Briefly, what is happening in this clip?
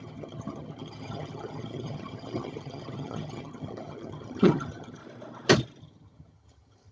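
Bench drill press running and cutting through a flat metal bar, a steady motor hum with gritty cutting noise.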